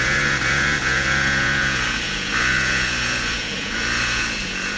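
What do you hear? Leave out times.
Sport quad's engine heard from on board, revving up and easing off again and again as it accelerates down a snowy ice track.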